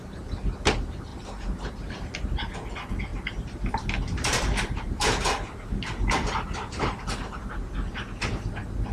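Metal wire dog crate rattling and clinking as two puppies, a yellow Lab inside and a golden retriever outside, chew and paw at its door. The clatter comes in irregular clusters, busiest about halfway through.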